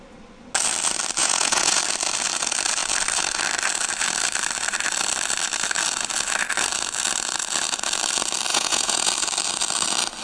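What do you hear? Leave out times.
Wire-feed (MIG) welding arc crackling and sizzling on steel tube.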